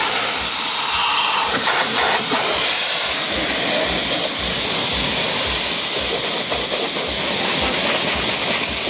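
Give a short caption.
Pressure washer's high-pressure water jet spraying against a car's body panels and rear window: a steady hiss of water striking metal and glass.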